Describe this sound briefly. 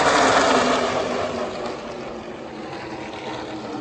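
A pack of NASCAR Craftsman Truck Series race trucks at speed, their V8 engines going past with a falling pitch and fading away.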